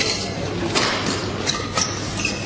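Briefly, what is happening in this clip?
Badminton rally.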